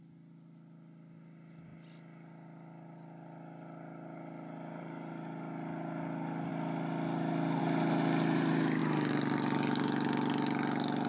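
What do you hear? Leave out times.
Honda VTX1300R V-twin motorcycle with a Vance & Hines exhaust making a pass-by.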